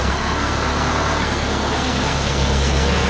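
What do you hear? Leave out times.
A vehicle engine running, a steady low drone with a hiss over it.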